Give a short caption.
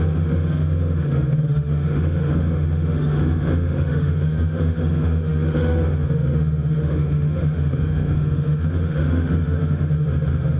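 Quadcopter crashing and tumbling in grass.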